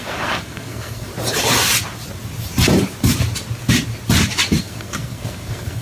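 Close-up chewing of oven-baked cornstarch chunks, with a run of sharp crunches about two a second from roughly two and a half seconds in.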